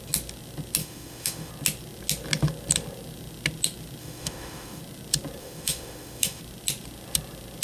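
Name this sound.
combination lock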